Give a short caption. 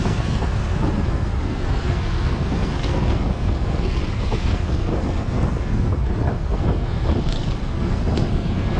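Wind rushing over a moving microphone, a steady low rumble, with road traffic faintly beneath it.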